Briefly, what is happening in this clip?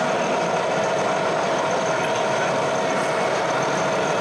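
Steady diesel-engine idle, most likely the sound module of a radio-controlled Fendt tractor model, running evenly with a constant hum over the busy noise of an exhibition hall.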